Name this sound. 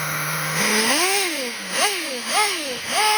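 nitro engine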